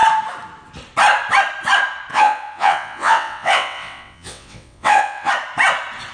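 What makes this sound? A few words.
dog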